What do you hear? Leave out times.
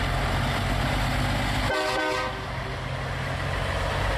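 Big-rig diesel trucks driving past one after another, their engines running with a steady low rumble.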